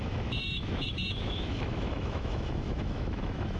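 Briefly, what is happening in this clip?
Wind rushing over the microphone of a moving motorcycle, with the engine and road noise underneath.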